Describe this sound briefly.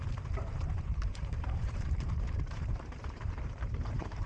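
Mountain bike riding a rough dirt trail: tyres rumbling over the ground and wind buffeting the microphone, with scattered clicks and knocks.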